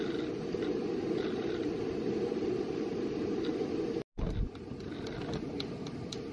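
Steady low rumbling noise with no speech, broken by a brief cut-out about three and a half seconds in, after which a few faint high ticks come through.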